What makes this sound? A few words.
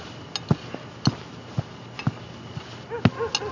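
cutlery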